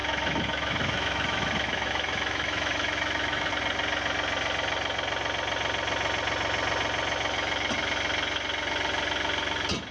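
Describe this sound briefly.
Yanmar V3-6 wheel loader's diesel engine idling steadily.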